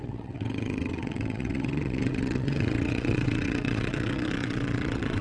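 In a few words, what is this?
motorcycle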